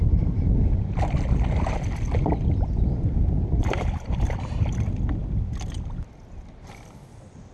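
Wind buffeting the microphone on an open kayak, a dense low rumble broken by a few sharp clicks and rattles; the rumble drops away suddenly about six seconds in.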